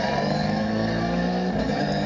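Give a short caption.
Porsche GT3 R racing car's flat-six engine heard from inside the cockpit.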